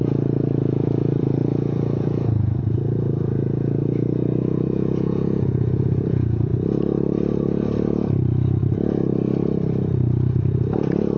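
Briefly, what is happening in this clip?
125 cc pitbike's single-cylinder four-stroke engine running close up under the rider on a rough dirt trail. The throttle is opened and shut again and again, so the engine note rises and falls.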